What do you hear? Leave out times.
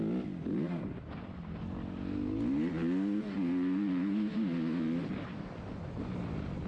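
Suzuki RM-Z250 dirt bike's four-stroke single-cylinder engine running hard under riding load, its pitch climbing and dropping again and again as the throttle is opened and closed through the gears.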